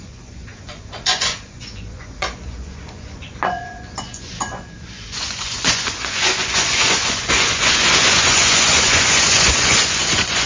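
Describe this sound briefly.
Metal chopsticks and plastic containers clicking and clinking against a ceramic bowl as food is moved, with a couple of brief ringing clinks.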